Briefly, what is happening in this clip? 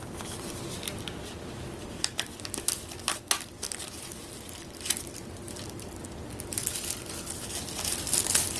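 Plastic wrapping being torn open and crinkled off cardboard game-token punchboards, with scattered sharp clicks and taps as the boards are handled.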